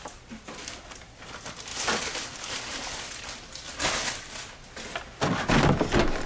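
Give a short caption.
Plastic wrapping being torn and crinkled off a boxed tool case in irregular bursts of crackling.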